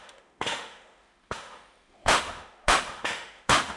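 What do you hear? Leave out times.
Handgun shots fired in quick pairs and short strings.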